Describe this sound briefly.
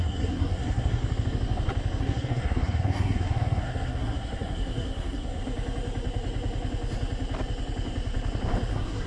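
Yamaha R15 motorcycle's single-cylinder engine running under way on a rough dirt trail.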